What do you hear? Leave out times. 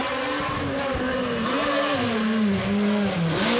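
Super 2000 rally cars' high-revving four-cylinder engines driven hard through corners, the pitch climbing and dropping with gear changes and lifts off the throttle.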